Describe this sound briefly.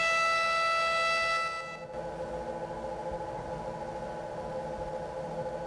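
Simulated industrial alarm siren sounding one steady, high whistle-like tone.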